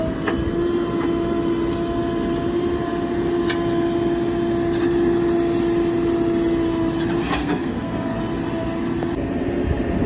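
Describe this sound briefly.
Diesel engine of a JCB backhoe loader running under load while digging and loading mud.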